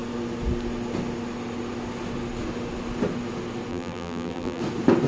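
A steady mechanical hum at one constant pitch, with a short knock about three seconds in and another near the end.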